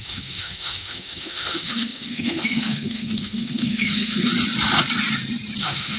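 Dry fallen leaves rustling and crackling as macaques shift and move over them, with a steady high hum in the background.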